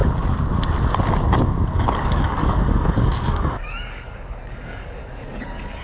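Riding a Norco Sight A3 mountain bike over a dirt track: wind buffets the microphone over tyre rumble and sharp rattles and knocks from the bike. About two-thirds of the way through it drops suddenly to quieter outdoor ambience with birds chirping.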